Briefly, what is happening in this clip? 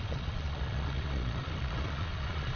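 Motor vehicle running steadily on the road: an even, low engine drone with road noise, no change in pace.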